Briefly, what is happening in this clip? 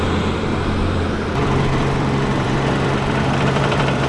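Bobcat E20 mini excavator's diesel engine running steadily as the machine travels on its tracks.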